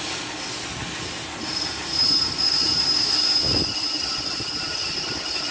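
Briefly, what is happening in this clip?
Lathe cutting bit squealing against a spinning cast-iron Ford Ranger brake rotor as its face is resurfaced, a steady high-pitched squeal over the lathe's running hum.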